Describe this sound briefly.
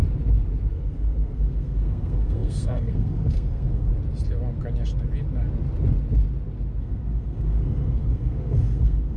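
Steady low road and engine rumble heard inside a car's cabin while it drives in slow traffic, with a few faint clicks scattered through it.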